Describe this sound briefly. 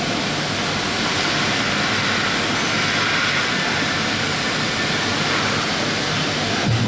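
CNC machining center running: a steady mechanical hiss with faint high whines that slowly shift in pitch as the axes move.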